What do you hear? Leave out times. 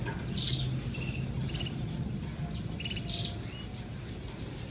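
European goldfinch singing.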